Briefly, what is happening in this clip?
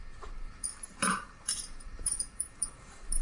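Cotton cloth rubbing over the painted metal head and bed of an Anand treadle sewing machine in repeated short, scratchy wiping strokes.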